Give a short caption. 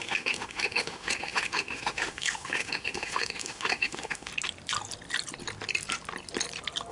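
Close-miked wet chewing and mouth sounds of someone eating soft, saucy kimchi stew with rice, full of small lip and tongue clicks and smacks.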